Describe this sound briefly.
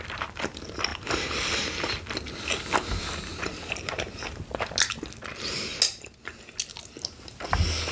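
Close-miked biting and chewing of chicken wings: a quick, irregular run of mouth smacks and clicks.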